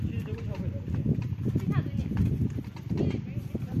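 A person speaking in short phrases over a dense, rough low rumble with many small knocks.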